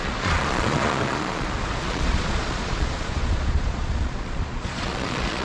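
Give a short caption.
Surf breaking on a sandy beach with strong gusting wind buffeting the microphone.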